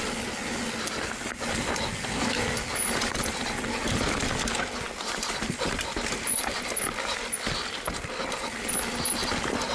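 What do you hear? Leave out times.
Cube Stereo 170 enduro mountain bike riding fast down a dirt singletrack. Knobby tyres roll over dirt, roots and leaves, and the frame, suspension and chain rattle and knock over the bumps without a break.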